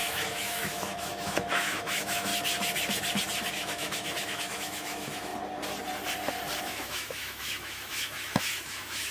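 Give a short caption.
A sponge scrubbing a speckled kitchen worktop by hand with cleaning paste.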